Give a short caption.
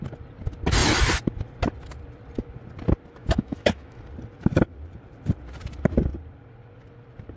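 Cordless drill boring pocket holes in a 2x4 held in a pocket-hole jig.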